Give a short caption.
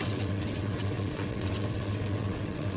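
Light plastic clicks and taps from a hand-held plunger mooncake mould being set down and pressed onto a foil-lined baking tray.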